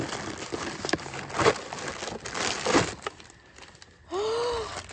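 Cardboard gift box being opened and a plastic bag crinkling as a hat is pulled out of it, with a few sharper snaps and rips, stopping a little over three seconds in. A short vocal 'ooh' of surprise follows near the end.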